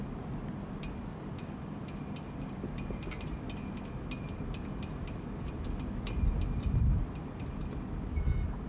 Via Antonio Pacinotti, Verona VR, Italia - flags flapping in the wind
flags in the wind
Veneto, Italia, 12 June, 15:49